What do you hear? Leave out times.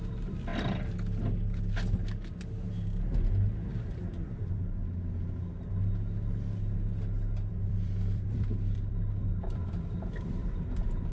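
A 1988 Jeep Comanche's 4.0 L inline-six engine running on a test drive, heard from inside the cab, its note rising and falling with speed. The engine is now fed by a newly fitted Bosch 69302 fuel pump.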